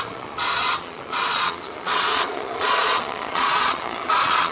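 Concrete mixer truck running, with an even, rhythmic swishing about twice a second over a steady low hum.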